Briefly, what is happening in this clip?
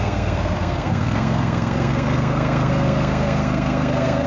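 Club Car IntelliTrak 4x4 UTV's engine running as it drives.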